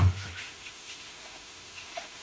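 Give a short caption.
A plastic blender jar is knocked several times against a tub as it is emptied.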